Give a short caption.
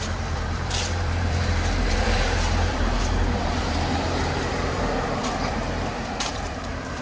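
A car passing close by on a wet street.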